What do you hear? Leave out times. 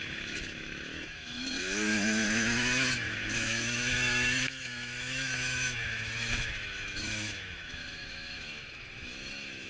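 Dirt bike engine heard close up from the bike, revving up and dropping back over and over through the gears.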